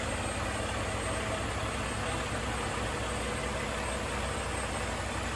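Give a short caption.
2015 Volvo VNL semi-truck's diesel engine idling steadily.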